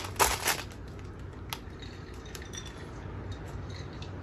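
Small plastic bags of diamond-painting drills being handled: a few light clicks in the first second, then sparse faint ticks.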